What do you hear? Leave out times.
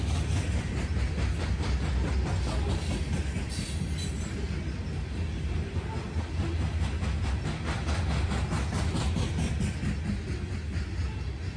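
Freight cars of a CSX coal train rolling steadily past, steel wheels clacking rhythmically over the rail joints over a continuous low rumble.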